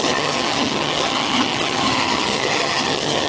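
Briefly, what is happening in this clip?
E351-series Super Azusa limited express, an electric multiple unit, passing close at speed.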